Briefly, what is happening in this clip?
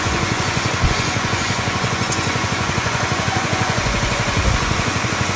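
Small single-cylinder petrol engine running steadily with an even, fast pulse, belt-driving an empty YM 3000 grass chopper on a no-load test run to check that nothing is loose.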